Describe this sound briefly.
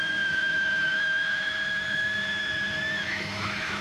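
FOXSEW rotary hot air welding machine running.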